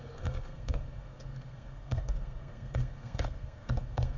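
Typing on a computer keyboard: a quick, uneven run of keystrokes, a few of them struck harder, as a string of random letters is entered.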